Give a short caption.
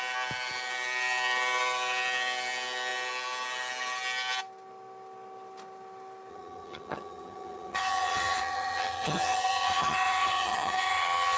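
Industrial thickness planer running with a steady whine while its cutterhead planes a thick wooden board, giving long stretches of loud cutting noise.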